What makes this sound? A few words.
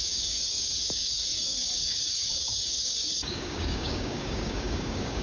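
insects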